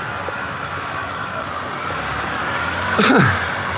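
Steady urban street background noise. About three seconds in, a brief vocal sound, falling in pitch, from a person close to the microphone.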